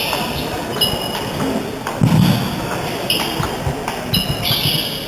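Table tennis rally: the ball clicking off bats and table, with sports shoes squeaking on the wooden floor several times. Two heavy thumps come a little over two seconds in.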